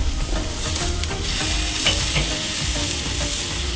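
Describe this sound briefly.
Marinated chicken tenders sizzling on the hot grate of a charcoal kettle grill: a steady crackling hiss, with a few light clicks and a low rumble that comes and goes beneath it.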